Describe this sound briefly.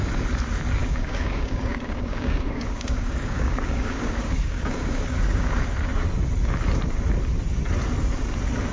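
Hardtail mountain bike rolling fast over a dirt singletrack: steady tyre noise on the loose dirt with irregular rattling from the bike over rough ground, and wind buffeting the chest-mounted microphone.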